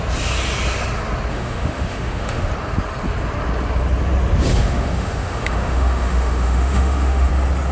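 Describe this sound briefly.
Heavy truck diesel engine running as the truck drives slowly across a paved lot.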